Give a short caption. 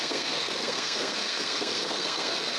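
Passenger ferry launch's engine running steadily while the boat is under way, a constant noise with a steady hiss and no change in level.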